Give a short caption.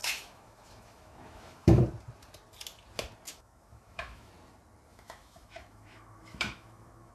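Knife peeling cassava roots by hand: irregular scraping and cutting clicks as the peel is pried off.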